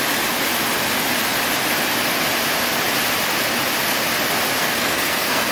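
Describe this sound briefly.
Heavy rain falling steadily on corrugated zinc roof sheets: a dense, even hiss.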